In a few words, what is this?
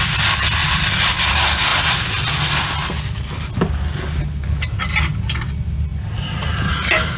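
lathe pulley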